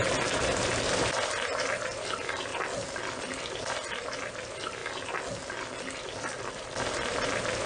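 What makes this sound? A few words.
boiling broth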